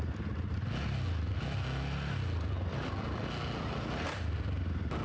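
Motorcycle engine running while riding, with heavy wind noise over the microphone; the engine note dips and climbs back about one and a half seconds in.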